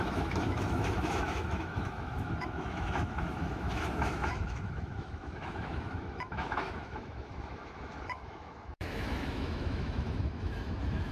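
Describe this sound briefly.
Melbourne A-class and E-class trams running on street track: steel wheels rumbling and clattering over the rails and points through the junction.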